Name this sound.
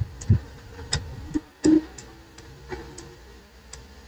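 clicking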